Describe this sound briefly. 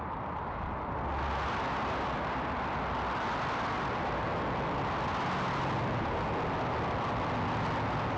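Continuous noise of dense motorway traffic, cars and lorries passing below at speed, with tyre and engine noise blended together.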